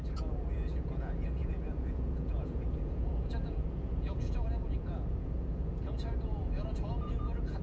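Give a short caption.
Steady engine and road rumble inside a 1-ton truck's cab at highway speed.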